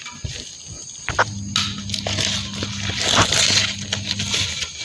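Steamed banana-leaf wrapping being cut with a knife and peeled off a moode kottige: a couple of sharp clicks, then crinkling and rustling of the wilted leaves. A low steady hum runs underneath from about a second in until near the end.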